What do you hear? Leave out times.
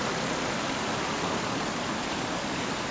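Steady rush of a large fountain's falling water mixed with city street traffic.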